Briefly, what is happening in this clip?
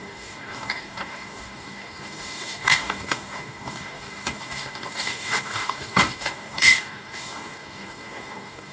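Scattered sharp clicks and taps as multimeter test probes are touched to a circuit board and the board is handled, about five in all.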